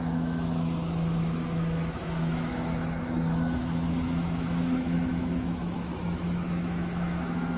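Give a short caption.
Chiltern Railways Class 168 diesel multiple unit pulling away and passing close by, its underfloor diesel engines running with a steady low drone that grows louder as the train draws level.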